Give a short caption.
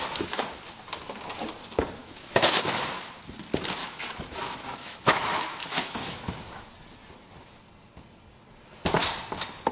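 Cardboard being ripped and pulled apart as a large shipping crate is torn open.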